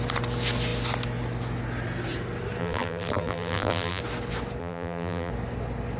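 A handful of sharp clicks and knocks, spread through the first four seconds or so, over a steady low electrical hum.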